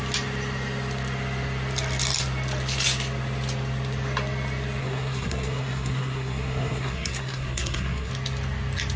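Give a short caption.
A steady low machine hum, with scattered clicks and knocks from handling equipment.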